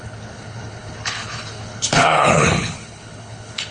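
A man drinking, then a sudden short voiced sound from him about halfway through that falls in pitch, and a small click near the end, over a low steady hum.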